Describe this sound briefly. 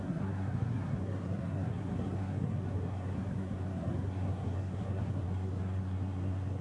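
Powerboat's 460 cubic-inch Ford big-block V8 running steadily at speed, a deep, even engine note over the rush of water and wind.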